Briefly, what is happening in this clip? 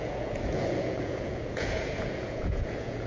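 Hockey skates gliding and striding on the rink surface, heard close by, with louder scraping pushes a few times.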